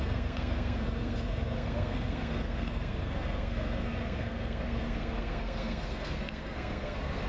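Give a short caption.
MBTA commuter rail diesel locomotive running close by with a steady engine drone as its train moves past.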